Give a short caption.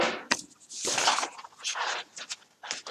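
Pages of a paperback picture book turned and smoothed flat by hand: a string of short paper rustles and scrapes.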